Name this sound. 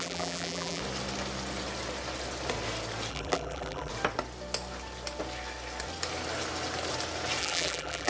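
frying pan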